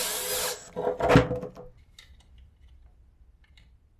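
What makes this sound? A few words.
cordless drill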